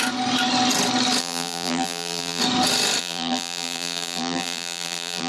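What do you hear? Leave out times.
Wood lathe running while a hand-held turning tool cuts into a spinning glued-up blank of small firewood pieces: a steady motor hum under a coarse scraping, cutting noise that dips briefly many times.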